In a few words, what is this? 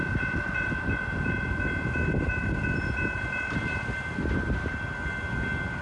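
crossing bell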